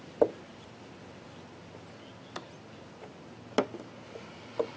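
Four short, sharp taps and clicks at irregular intervals as a small hand tool works screen-printing ink over a silkscreen frame, striking the screen and frame edge.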